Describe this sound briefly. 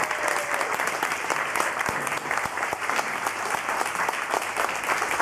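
Audience applauding: dense, steady clapping from a large group.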